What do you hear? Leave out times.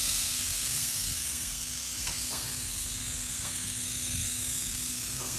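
Airless spray gun spraying liquid roof coating: a continuous high hiss of atomised paint from the nozzle over a steady low hum.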